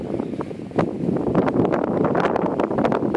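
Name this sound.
wind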